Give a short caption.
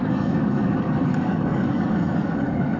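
Radio-controlled model tank running, with a steady, low engine sound.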